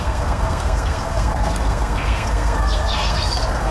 Tempelhofer Feld, Berlin, Deutschland - a flock of starlings
a flock of starlings browsing around me searching for food in the grass, suddenly rushing up to the next location (Sony PCM D50, Primo EM172)